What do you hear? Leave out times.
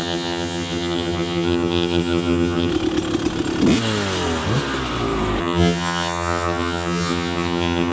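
Honda CR250R's two-stroke single-cylinder engine, heard from on the bike at riding speed. The pitch climbs and falls again and again under hard throttle, with a couple of stretches of steady running.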